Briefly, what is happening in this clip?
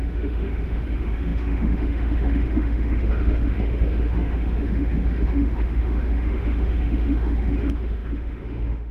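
Cabin noise of a tour bus driving off-road over rough desert ground: a steady low rumble of engine and tyres.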